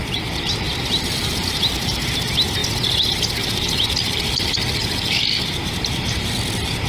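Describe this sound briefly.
Outdoor bush ambience: birds chirping and insects over a steady hiss.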